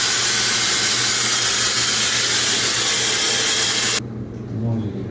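Dyson Supersonic hair dryer blowing steadily at high speed while drying hair, switched off suddenly about three and a half seconds in.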